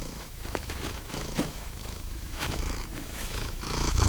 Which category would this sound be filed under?
Sound effects > Animals